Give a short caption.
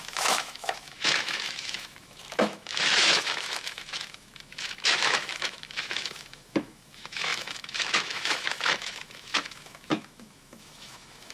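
Large brown paper grocery bag crinkling and rustling in irregular bursts as food is pulled out of it, with a few soft knocks as items are set down on a table.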